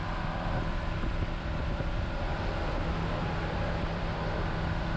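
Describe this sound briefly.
A boat's outboard engine running steadily at speed with rushing wind and water.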